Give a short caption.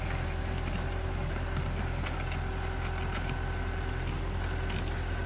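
Engine of a concrete curbing machine running steadily and loud.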